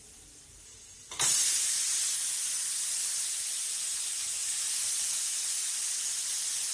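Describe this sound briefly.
Steam hissing out of an aluminium pressure cooker's vent as its whistle weight is lifted with a spoon to release the pressure.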